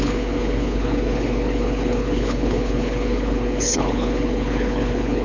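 Steady electrical or appliance hum in a small room, with one short click or paper tick about three and a half seconds in.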